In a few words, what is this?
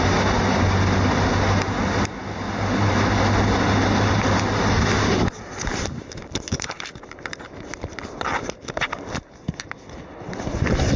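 handling noise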